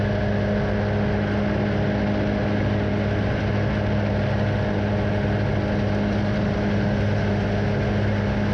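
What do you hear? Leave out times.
Claas Arion 530 tractor's engine and its rear-mounted Kuhn disc mower running steadily under load while cutting grass, a loud, even hum with a steady drone and no changes in pace.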